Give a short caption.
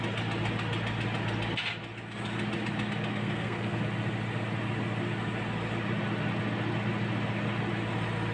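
JCB 3CX backhoe loader's diesel engine running steadily, heard from the operator's cab while the backhoe digs.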